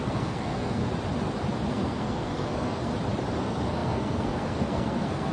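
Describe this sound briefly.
Steady rush of water from a waterfall and its rocky stream: an even, unbroken hiss with no change in level.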